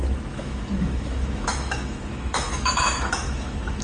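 Metal spoons clinking against ceramic bowls and plates while eating: a few sharp clinks in the second half, one of them ringing briefly.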